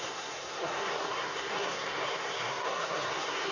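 Food processor motor running steadily at speed, its blade blending butter and sugar in the bowl.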